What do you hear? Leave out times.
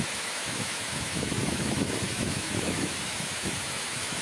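Waterfall pouring into a rocky plunge pool: a steady, dense rush of falling water, with an uneven low rumble beneath it.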